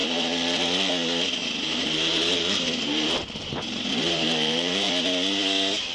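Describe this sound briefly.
KTM EXC 250 enduro motorcycle engine revving up and down hard under load, heard close from on the bike.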